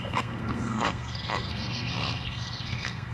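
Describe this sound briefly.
Puppy mouthing and carrying a latex pig toy.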